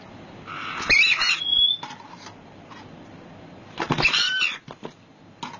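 White-bellied caiques calling, two short bursts of high, wavering calls about a second in and about four seconds in. A short click follows near the end.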